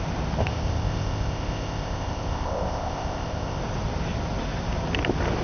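Outdoor ambience: a steady low rumble, with a few faint clicks and one short high whistle about four and a half seconds in.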